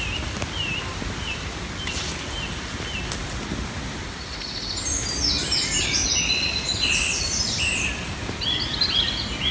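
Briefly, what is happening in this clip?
Woodland birdsong.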